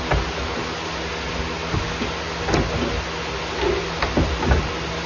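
A thin sheet-metal pipe section being rolled in a hand-cranked slip roll: irregular light clunks and scrapes of metal against the rollers, over a steady low hum.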